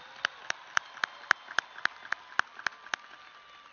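Applause: a run of sharp, evenly spaced claps close to the microphone, nearly four a second, dying away about three seconds in, over faint clapping from the crowd.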